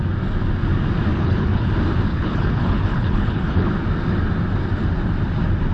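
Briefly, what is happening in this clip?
Steady rush of wind over the microphone mixed with a snowboard's edges and base scraping over packed, tracked snow while riding downhill.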